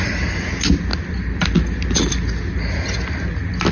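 A handful of sharp, scattered clicks and clinks as tealight candles in metal cups are handled on a steel tray and lit with a stick lighter.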